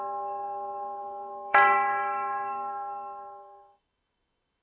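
A bell ringing on from a strike just before, struck again about one and a half seconds in, its ring slowly dying away by about three and a half seconds in.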